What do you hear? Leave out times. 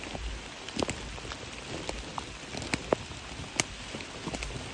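Steady rain hiss with many irregular sharp raindrop ticks.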